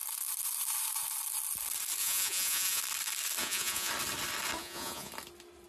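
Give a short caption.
Stick arc welding on a steel frame.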